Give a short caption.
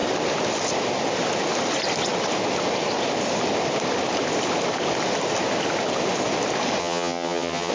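Steady rushing of running water, with a few short sharp clicks.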